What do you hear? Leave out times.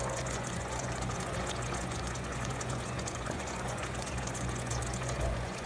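Pot of tomato-sauce stew simmering on the stove, crackling and bubbling steadily over a constant low hum.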